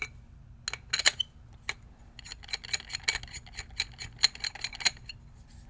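Light metallic clicks and ticks as a barrel is screwed into a paintball marker. A few separate clicks come first, then a quick run of ticks about six a second through the middle.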